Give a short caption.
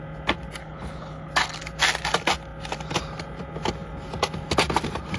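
Hand-handled cans and plastic snack packs clicking, knocking and scraping against a mini fridge's plastic walls and wire shelf as it is loaded, over a steady low hum.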